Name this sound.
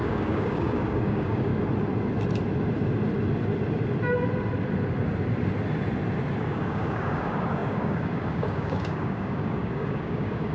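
passenger train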